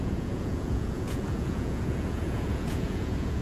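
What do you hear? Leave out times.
Steady wind rumble on the microphone mixed with the wash of ocean surf breaking on the beach.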